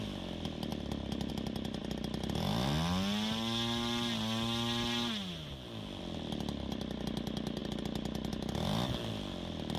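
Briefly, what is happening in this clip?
Super Tigre 3000 two-stroke model engine, converted to run on gasoline, running and being revved up and down.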